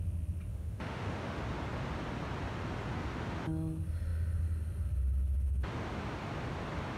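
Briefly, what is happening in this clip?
Wind noise on an outdoor microphone.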